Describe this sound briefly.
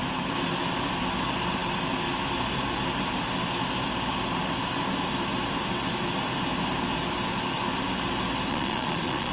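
Hot air rework station blowing a steady hiss of hot air onto a laptop circuit board, heating the fluxed solder pads and through-holes of a USB-C connector footprint.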